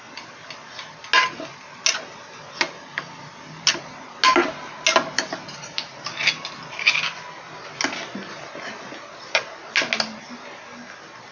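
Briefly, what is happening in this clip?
Stainless-steel ladle knocking and scraping against the sides and rim of an aluminium pot while stirring a thin curry.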